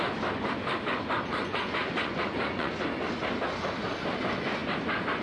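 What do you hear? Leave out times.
South African Railways steam locomotive accelerating.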